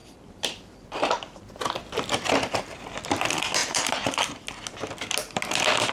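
Action-figure packaging crinkling and rustling in irregular bursts as small accessories are taken out of it, starting about half a second in.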